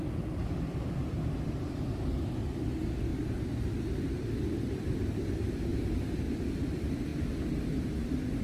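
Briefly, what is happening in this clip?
Steady roar of a broad, low river waterfall and the fast current below it.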